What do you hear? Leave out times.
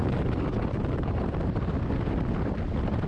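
Steady wind rush on the camera microphone while riding a Can-Am Ryker Rally three-wheeler at cruising speed, with the machine's engine and tyre noise underneath.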